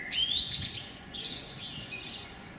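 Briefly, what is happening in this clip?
Birds chirping over a faint, steady outdoor hiss, starting after a brief dead silence.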